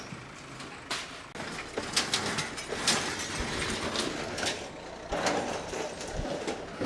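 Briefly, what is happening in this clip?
Heavy demolition machinery working.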